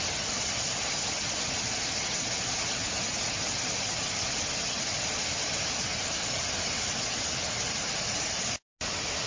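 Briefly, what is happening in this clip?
Steady, loud rushing hiss of a high-pressure water jet blasting out of a pipe outlet into a wide spray.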